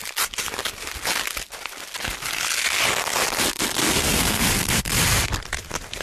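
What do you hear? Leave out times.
Red hook-and-loop (Velcro) strips being slowly pulled apart, a crunchy crackling rip close to the microphone.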